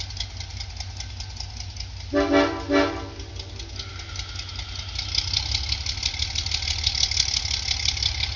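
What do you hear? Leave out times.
Diesel locomotive idling with a steady low rumble.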